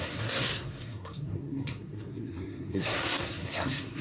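Paper rustling and crinkling in short bursts as newspaper gift wrapping and a paper sheet are handled on a picture frame being unwrapped.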